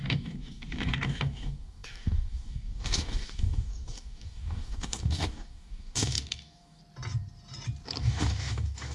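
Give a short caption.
Clanks, knocks and clinks of steel tools working on a mini excavator's hydraulic ram and boom pivot pin.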